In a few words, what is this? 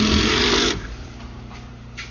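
power tool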